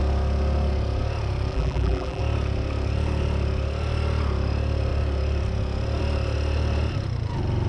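Small motorcycle engine running at a steady speed under way on a rough dirt track, heard from the rider's seat. The engine note drops and changes about seven seconds in.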